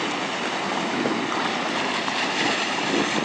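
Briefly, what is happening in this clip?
Addictor 245 mini speedboat's engine running at speed across open water.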